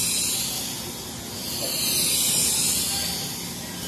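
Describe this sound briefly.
Compressed-air paint spray gun hissing as it sprays paint onto a car body.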